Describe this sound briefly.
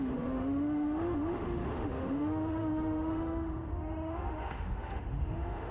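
Honda Ridgeline trophy truck's twin-turbo V6 running hard off-road, its pitch repeatedly rising and dipping as the throttle comes on and off.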